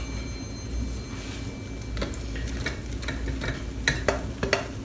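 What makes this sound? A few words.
spoon stirring pot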